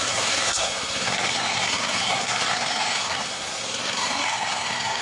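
A small engine running steadily with rapid, even firing pulses, and a sharp click about a second in.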